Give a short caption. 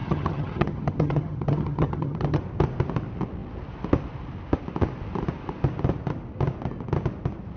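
Fireworks display.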